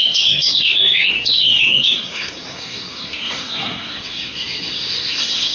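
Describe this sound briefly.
Caged zebra finches and budgerigars chirping together: waves of many quick, high chirps, with quieter stretches between the waves.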